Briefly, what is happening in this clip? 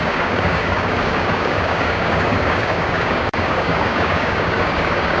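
A small waterfall on a rocky stream, water spilling over stones into a pool.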